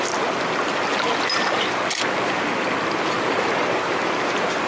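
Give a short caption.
Steady wash of sea water lapping at a harbour pier.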